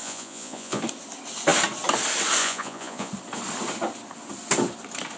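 Handling of a plastic Play-Doh playset: a few irregular small knocks and clicks, with some rustling, as the Play-Doh hair on the Minion figure is worked.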